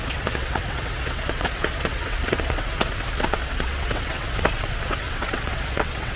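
Rapid, very regular high-pitched chirping, about five chirps a second, over scattered soft clicks and a low steady hum.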